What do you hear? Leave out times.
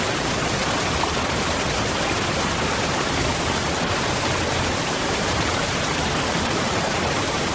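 Tall waterfall plunging from a cliff: a steady, unchanging rush of falling water.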